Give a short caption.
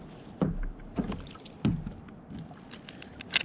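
Irregular knocks, taps and clicks of a snapper and tackle being handled on a fishing kayak.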